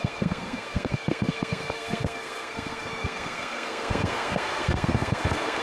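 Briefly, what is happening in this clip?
Steady whir and hum of computer cooling fans on running mining rigs.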